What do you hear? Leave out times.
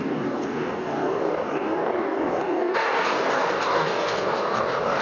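F-16 fighter jet engines running on the flightline.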